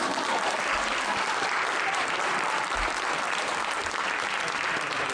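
Audience applauding, many hands clapping in dense, steady applause.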